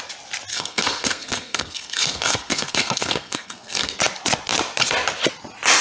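A deck of tarot cards being shuffled by hand: a run of quick, irregular clicks and flicks of card edges, with a louder swish near the end as one card is pulled from the deck.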